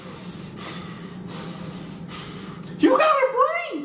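A man's long breathy exhale, then about three seconds in a wordless voiced exclamation that slides up and down in pitch, a stunned reaction to a singer's long held note.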